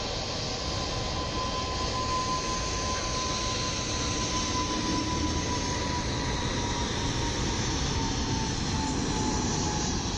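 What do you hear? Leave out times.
Jet engines of a twin-engine Qatar Airways cargo aircraft landing and taxiing.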